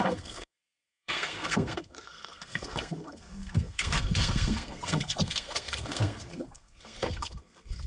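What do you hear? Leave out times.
Water and wind noise aboard a small open boat.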